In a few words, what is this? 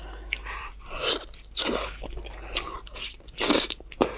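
eating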